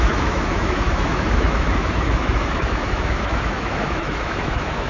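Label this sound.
stream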